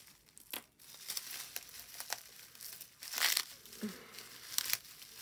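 Wrapping crinkling and rustling in uneven bursts with sharp crackles, as a rolled, layered bundle of wrapped jewelry is unrolled by hand; loudest about three and a half seconds in.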